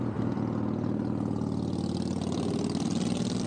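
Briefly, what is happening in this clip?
A continuous stream of many motorcycles riding past, their engines running together in a steady drone.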